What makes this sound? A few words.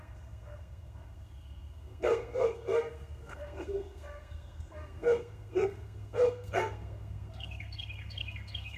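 dog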